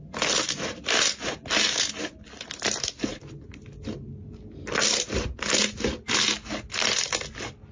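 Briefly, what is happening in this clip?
Slime being squeezed, stretched and pressed by hand: irregular wet squelches, pops and crackles.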